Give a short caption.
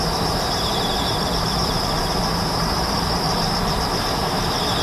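Insects trilling in a steady, high-pitched late-summer chorus.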